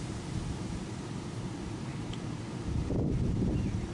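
Wind noise rumbling on the microphone, with a stronger gust about three seconds in.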